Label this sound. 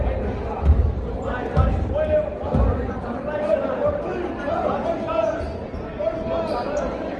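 basketball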